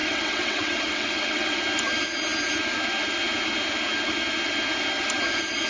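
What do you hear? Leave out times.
Robotseed CNC router spindle running with a steady high whine while a small end mill cuts Delrin, with a steady cutting hiss.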